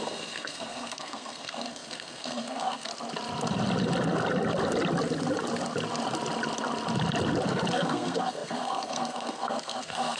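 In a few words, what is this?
scuba bubbles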